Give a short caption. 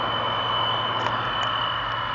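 The twin Rolls-Royce Dart turboprop engines of a Hawker Siddeley Andover C1 running as it taxis: a steady high turbine whine over a broad rushing noise.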